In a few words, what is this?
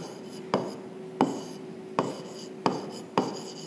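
pen on screen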